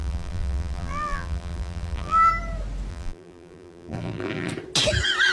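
Domestic cat meowing twice, short meows about one and a half and two and a half seconds in. After the sound cuts off, a louder, sudden burst of noise with wavering tones comes about four and a half to five and a half seconds in.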